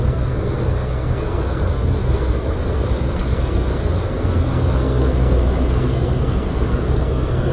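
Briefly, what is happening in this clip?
Wind buffeting the microphone, a steady, gusty low rumble, with a few faint clicks as the angler handles the hook and reel.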